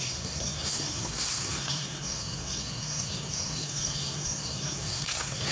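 Insects chirping steadily in a high repeating pattern, over a low steady hum, with a few brief rustles about half a second in and again near the end.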